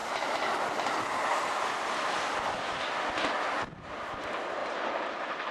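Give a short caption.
Kintetsu limited express electric train passing at speed.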